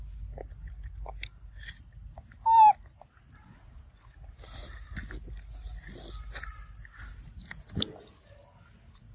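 A macaque chewing fruit: soft, wet chewing with small scattered clicks. One short, loud, high-pitched animal call cuts in about three seconds in, the loudest sound, and there is a sharp click near the end.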